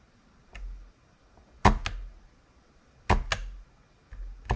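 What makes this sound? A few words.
computer keyboard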